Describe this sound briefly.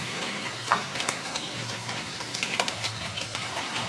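Pieces of cut okra sizzling and crackling in hot oil as they are added to the pan to shallow-fry, with many small pops throughout.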